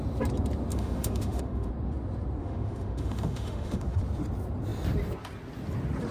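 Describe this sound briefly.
Low rumble of a vehicle on the move.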